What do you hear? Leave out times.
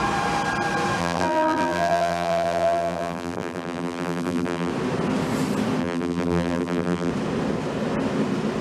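Electric freight locomotive sounding its horn as it runs through.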